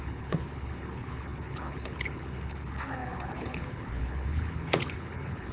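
Silicone spatula stirring potato broth in a pot, with a few sharp knocks of the spatula against the pot over a low steady hum.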